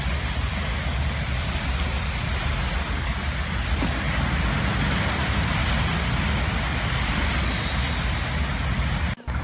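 Steady rushing outdoor noise of wind on the microphone and surf, with a deep rumble underneath. It cuts off suddenly near the end.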